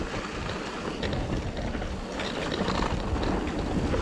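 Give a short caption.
Wind buffeting the microphone of a GoPro on a mountain bike riding down a dirt trail, over the steady rush of the tyres, with scattered short clicks and rattles as the bike goes over rocks and roots.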